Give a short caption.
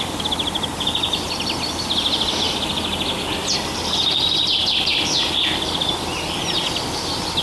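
Several songbirds singing over one another, with fast high trills and chirps following almost without a break, over a steady low background noise.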